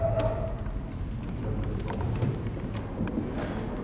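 Rustling with scattered clicks and knocks as a cloth shoulder bag is handled, over a steady low rumble.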